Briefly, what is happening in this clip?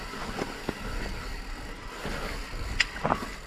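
Mountain bike coasting down a rough technical trail: the rear hub's freewheel ticks, and the bike clicks and rattles over the rocky ground.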